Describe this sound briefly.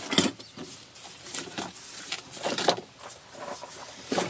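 Battery cables and a lead-acid battery being handled: scattered clicks, knocks and rustling as the cable ends are moved off the posts.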